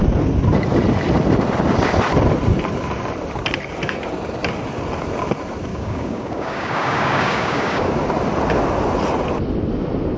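Wind buffeting a moving camera's microphone while skiing, with the hiss and scrape of skis sliding on packed snow. The noise changes abruptly a few times.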